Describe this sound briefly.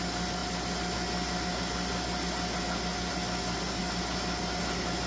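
Rebuilt thread rolling machine and its vibratory bowl feeder running in production, rolling threads on over 300 screws a minute: a loud, steady mechanical noise with a constant hum.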